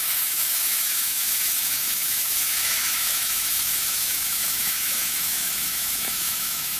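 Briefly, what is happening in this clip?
Marinated chicken sizzling steadily in hot oil in a kadai.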